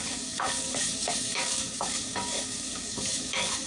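Wooden spoon knocking and scraping against a nonstick frying pan as it stirs carrots and peas frying in oil, with a steady sizzle underneath. About ten uneven knocks, the pan ringing briefly after the sharper ones.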